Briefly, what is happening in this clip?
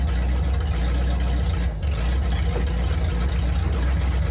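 1950 Ford F6 truck's flathead V8 running steadily while the truck's hydraulic dump bed is raised and lowered.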